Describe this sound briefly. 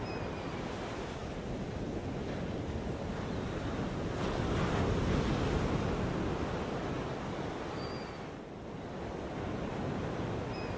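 Ocean surf washing onto a sandy beach.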